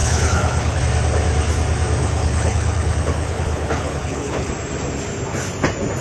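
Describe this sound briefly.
Express passenger train running on a curve, heard from an open coach doorway: steady wheel-and-rail rumble with scattered clicks.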